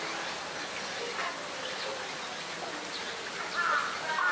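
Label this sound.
ambience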